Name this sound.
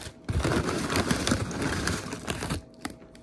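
rustling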